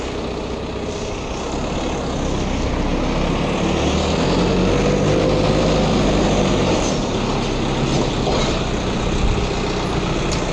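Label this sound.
tractor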